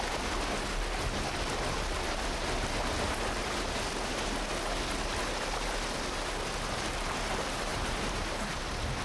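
Heavy rain and water pouring down into floodwater: a steady, even rush with no breaks.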